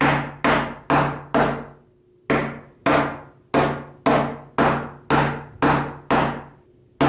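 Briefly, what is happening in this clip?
A hardness-7 tester pick struck again and again onto a Corning tempered-glass screen protector fitted on a phone.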